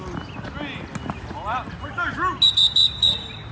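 Distant voices of players calling out across the field. About two and a half seconds in, a whistle sounds in a quick trill of several short blasts, the loudest sound here.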